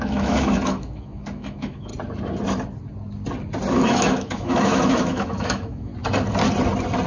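Electric drive motors of a remote-control lawn mower conversion whining in several spurts as it drives and turns on concrete.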